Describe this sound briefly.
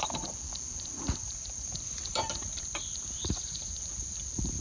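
Haflinger horses' hooves knocking on pavement as the harnessed team stands and shifts its feet: a few scattered, irregular clops rather than a walking rhythm.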